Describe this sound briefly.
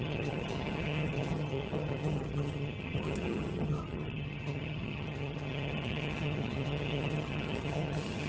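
Inside a Taiwan Railway Fu-Hsing express passenger coach running at speed.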